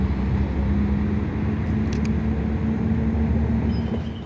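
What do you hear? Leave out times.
Single-car diesel railcar's engine running under power as it pulls away from the station.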